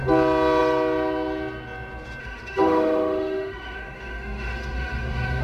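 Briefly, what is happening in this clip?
Canadian Pacific EMD GP38AC locomotive's air horn sounding four blasts, long, long, short, long, the signal for a grade crossing, over the diesel engine running.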